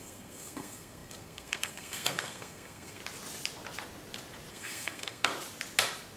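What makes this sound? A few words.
paper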